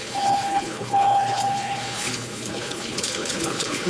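Schindler 500A elevator chime sounding two notes at the same pitch: a short one, then a longer one about a second in that slowly fades.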